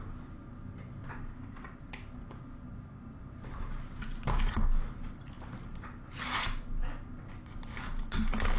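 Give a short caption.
Hockey card packs being torn open: wrappers tearing and crinkling.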